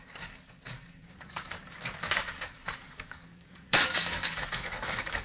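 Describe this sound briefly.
An old wooden house being pulled on by a chain: a string of cracks and snaps.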